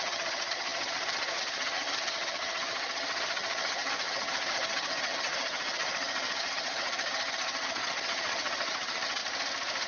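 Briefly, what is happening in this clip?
Tractor-mounted reaper cutting standing grain: the reciprocating cutter bar's rapid, steady clatter over the Captain tractor's running engine.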